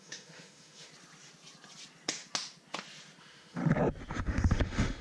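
A few sharp clicks, two of them close together just after two seconds in. Then, from near the end, loud rustling, bumping and rumbling as the camera is picked up and carried.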